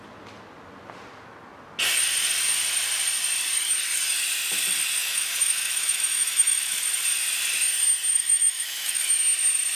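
A suction pump switches on abruptly about one and a half seconds in and runs with a loud, steady hiss and a thin high whine. It is drawing old power-steering fluid out of the disconnected hoses through a thin tube.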